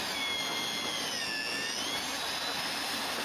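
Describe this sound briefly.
Electric facing tool of a butt-fusion pipe welding machine running, shaving the ends of plastic pipe to remove the oxidized surface layer and make the faces flat.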